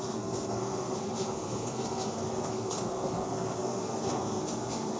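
Steady noise of a busy street-food frying stall, with a constant hum and scattered sharp metallic clicks and clinks, the clearest about three seconds in.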